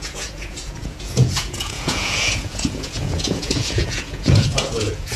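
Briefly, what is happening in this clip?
Young wire-haired dachshund puppies scuffling and playing on a wooden floor: scattered small knocks and patter from paws and bodies.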